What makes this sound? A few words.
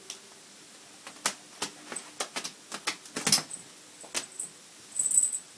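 kitten claws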